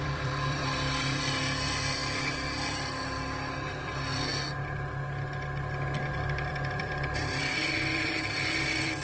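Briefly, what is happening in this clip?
Wood lathe running with a steady motor hum while a gouge cuts a spinning fountain-pen blank, the cut giving a continuous hiss as shavings fly off: roughing the pen body to a rounded profile.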